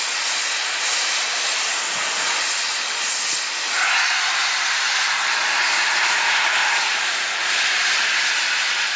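Steam locomotive 60163 Tornado, an LNER Peppercorn A1 Pacific, hissing loudly as it starts away with steam blasting from its open cylinder drain cocks. The hiss gets stronger about halfway through.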